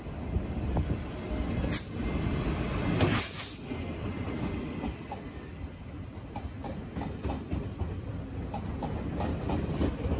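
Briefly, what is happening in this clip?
Electric passenger train pulling into a station, its wheels rumbling steadily on the rails.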